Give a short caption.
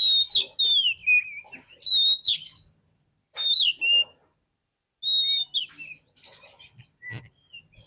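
Oriental magpie-robin singing, in loud bursts of varied quick whistles and slurred notes.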